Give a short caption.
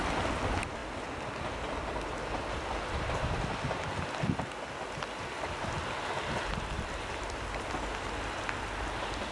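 Narrow-gauge steam train running past with its coaches rumbling and clicking over the rails, fading away as it goes, leaving the steady sound of rain.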